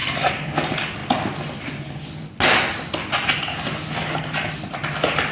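Plastic packaging crinkling and tearing as it is cut and pulled open by hand. About two seconds in comes a single sharp knock, the loudest sound, as the knife is put down on the hard floor.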